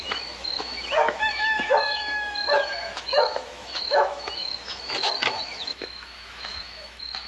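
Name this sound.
cricket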